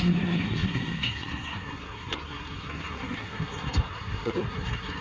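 Massey Ferguson 240 tractor's three-cylinder diesel engine running steadily at low revs while towing a heavily loaded trailer, a little fainter after the first second or so.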